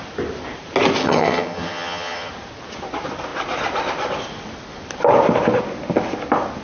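Plastic dough scraper scraping and knocking against a plastic dough-proofing box as dough balls are lifted out: several short, sharp scrapes and knocks, with a soft rubbing sound in between.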